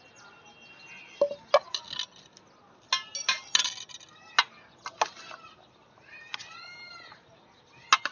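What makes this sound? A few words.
spoon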